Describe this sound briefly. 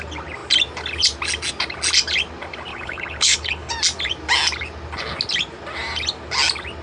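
Budgerigar chirping.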